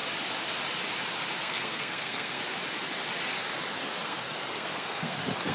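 Wind-driven hailstorm: hail and heavy rain pelting down in a steady, dense hiss. Low rumbling gusts come in near the end.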